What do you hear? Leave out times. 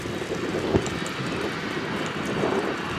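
Steady outdoor background rush with a faint high whine and a few small clicks.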